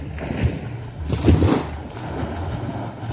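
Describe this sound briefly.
Wind buffeting the microphone over small waves washing in shallow sea water.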